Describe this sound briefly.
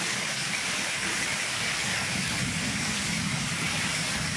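Heavy rain pouring steadily in a windy downpour, with a low rumble running underneath.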